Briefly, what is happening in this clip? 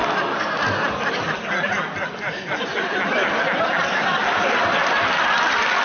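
Studio audience laughing and applauding at a joke, a steady wash of clapping and laughter with no break.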